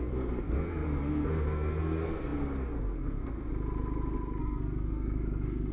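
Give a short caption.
Benelli 252R's parallel-twin engine dropping in revs while the bike brakes hard on the rear brake alone.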